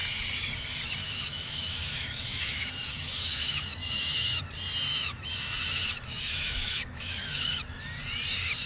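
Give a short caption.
Peregrine falcons calling during a prey feeding in the nest box.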